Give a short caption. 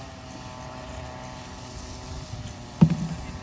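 A small engine drones steadily in the background with a slightly wavering pitch.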